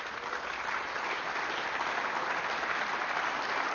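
Audience applauding: a steady wash of many people clapping that holds at an even level.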